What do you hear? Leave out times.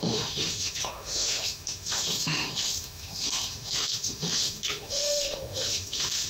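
Fingers mixing soft, watery starchy rice (fena bhat) on a metal plate: quiet, irregular wet squishing and sticky clicks, with a few slightly louder taps.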